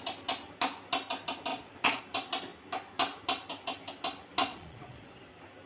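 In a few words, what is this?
knocking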